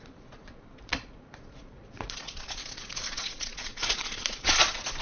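Foil wrapper of a baseball card pack being torn open and crinkled by hand: a dense crinkling that starts about two seconds in and is loudest near the end. Before it come a soft thump just after the start and a single click.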